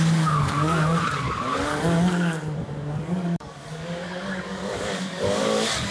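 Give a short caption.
A small hatchback rally car's engine, driven hard through a tight turn, revving up and falling back again and again with lift-offs and gear changes, and tyres squealing.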